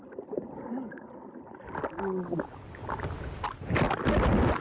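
Turbulent water churning and bubbling, as heard from under the surface, growing much louder about four seconds in. A short wavering tone sounds about two seconds in.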